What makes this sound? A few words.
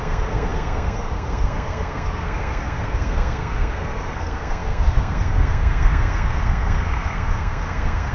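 siren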